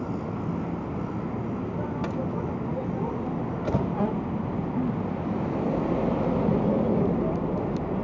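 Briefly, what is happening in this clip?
Outdoor background noise through a camcorder's built-in microphone: a steady hiss with faint, distant voices coming and going.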